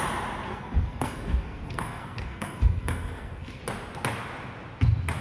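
Table tennis balls clicking off bats, the table and the wooden floor, the clicks echoing in the sports hall, with a few dull thuds among them.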